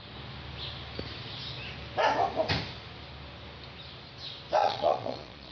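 A dog barking in two short bouts of a few barks each, the first about two seconds in and the second about five seconds in.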